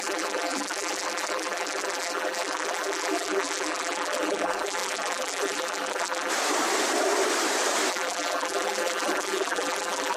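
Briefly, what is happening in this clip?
Muddy floodwater rushing in a steady torrent: a flash flood after heavy rain, pouring across open ground and around the posts of a house on stilts.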